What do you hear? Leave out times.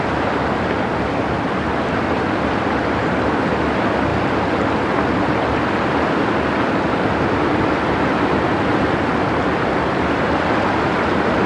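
Steady rushing noise of river water, with the low running drone of a passing inland cargo ship's diesel blended into it.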